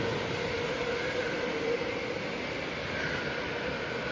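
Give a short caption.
Electric go-karts lapping an indoor track: a steady high motor whine that drifts up and down in pitch as the karts speed up and slow for the corners, over a continuous hiss of tyres on the concrete.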